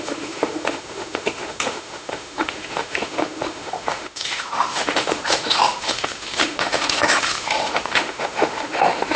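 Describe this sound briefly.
Close-miked chewing of mouthfuls of spicy soft-tofu stew (sundubu-jjigae), rice and grilled saury, with quick wet clicking mouth sounds coming in bursts and short lulls between them.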